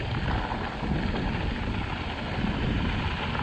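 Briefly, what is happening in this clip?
Riding noise from a mountain bike descending a dirt trail: wind buffeting the camera microphone over the rumble and rattle of tyres and bike on rough ground.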